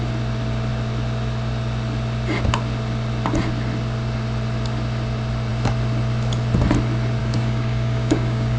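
A steady low hum with a few fixed tones, and about seven sharp clicks of a computer mouse scattered from a few seconds in.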